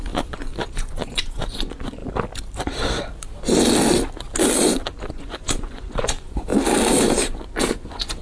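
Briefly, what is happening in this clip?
Close-miked eating: chewing and biting a steamed bun and stewed meat, with many small wet mouth clicks and several louder bites or slurps along the way.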